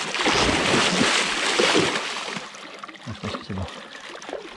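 Wels catfish thrashing at the water's surface: loud splashing that dies away after about two and a half seconds into lighter sloshing and a few dull knocks.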